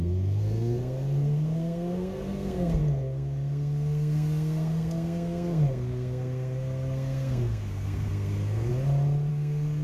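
Car engine and exhaust heard from inside the cabin under moderate acceleration. The revs climb for about three seconds, then drop at an upshift and hold steady. The pitch steps down twice more and rises again near the end.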